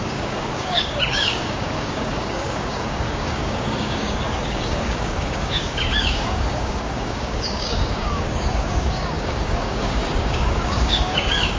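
Outdoor ambience: birds chirping in short bursts of arched calls four times, with a few fainter calls between, over a steady background hiss.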